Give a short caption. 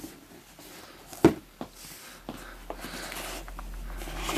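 Hands handling Nike Air Max 95 trainers and their cardboard shoebox: rustling and scraping.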